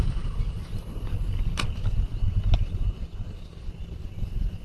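Outdoor ambience: a low, uneven rumble like wind on the microphone, with two sharp clicks about a second apart near the middle and a faint steady high insect drone.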